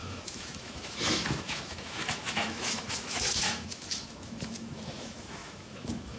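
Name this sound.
animal growl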